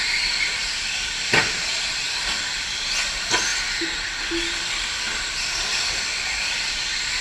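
Radio-controlled 4WD short course trucks racing on a clay track: a steady high hiss of motors and tyres, with a sharp knock about one and a half seconds in and another two seconds later. A couple of short low beeps sound about four seconds in.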